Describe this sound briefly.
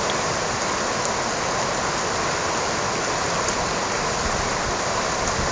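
Fast-flowing river rapids rushing steadily.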